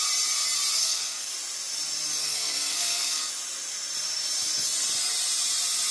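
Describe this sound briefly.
A power tool running steadily with a loud hiss, easing off briefly a few times.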